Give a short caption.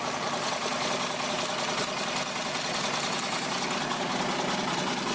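International DT466 inline-six turbo-diesel engine running steadily at idle, loud and close, with an even, fast clatter.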